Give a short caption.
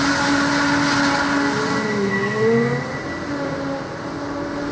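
Claas Jaguar forage harvester and John Deere tractor working together, a steady engine-and-machinery drone with a whine.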